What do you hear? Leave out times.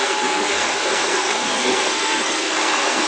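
Handheld hair dryer running steadily, blowing a constant rush of air with a faint motor whine, as it dries and styles a freshly fitted hair piece in the finishing stage.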